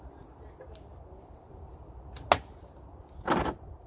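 Metal clicks and a clank from a boat trailer's hitch coupler being worked by hand: a sharp click, the loudest sound, about two and a half seconds in, then a brief, heavier clank about a second later.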